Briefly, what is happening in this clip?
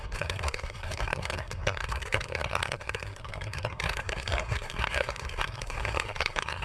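A cyclocross bike rattling and scraping over rough trail, with a constant low wind rumble on the microphone and many small knocks throughout.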